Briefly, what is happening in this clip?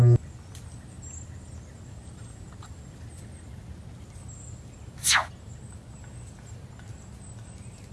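Outdoor background ambience: a steady low rumble with faint high chirps and ticks.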